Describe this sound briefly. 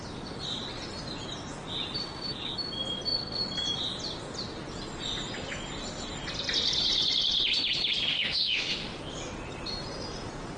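Swallows twittering in many short chirps over a faint steady hiss of wind.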